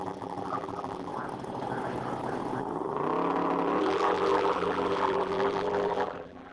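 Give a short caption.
Drag cars launching at full throttle.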